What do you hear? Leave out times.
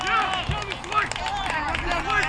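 Field sound of a soccer game: several players and spectators shouting and calling at once.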